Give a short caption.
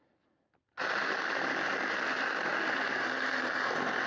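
A 4-inch handheld battery-powered mini chainsaw running as it cuts through a long pole for firewood, a steady high motor-and-chain whine. It runs in three long stretches and cuts off sharply between them.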